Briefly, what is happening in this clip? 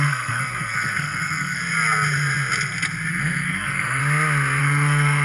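Snowmobile engine running under the rider, its pitch rising and falling again and again as the throttle is opened and eased off, over a steady hiss of track and snow.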